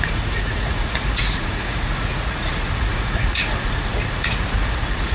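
Distant sharp clacks of rattan swords striking shields and armour, about five blows spaced irregularly, the loudest near the end.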